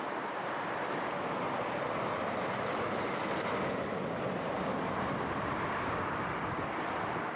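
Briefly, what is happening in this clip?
Motorway traffic.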